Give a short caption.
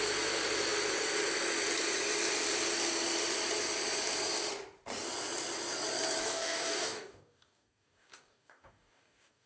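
Electric hand-blender chopper running as it grinds fried almonds, walnuts and melon seeds to a powder.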